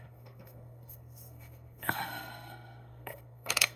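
Hands working a sheet of polymer clay and a plastic circle cutter on a marble work surface. There is a brief rustle about halfway through, then a quick run of sharp clicks and taps near the end, over a steady low hum.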